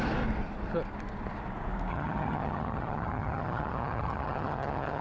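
Street traffic with a car passing by, over a steady low rumble that grows stronger about halfway through.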